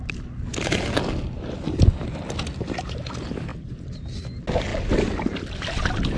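Shallow water splashing and sloshing in two spells, a short one about half a second in and a longer one from about four and a half seconds in as hands are rinsed in the water, with a single thump between them.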